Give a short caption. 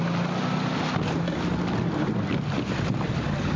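Personal watercraft (jet ski) engines running at low speed on the water, the low engine note coming and going, with wind on the microphone.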